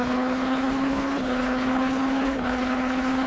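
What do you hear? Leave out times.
Honda CBR600RR's inline-four engine, breathing through an aftermarket Toce exhaust, running steadily under riding load. Its note rises and falls slowly with engine speed.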